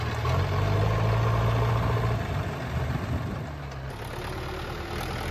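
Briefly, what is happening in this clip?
Tractor engine running.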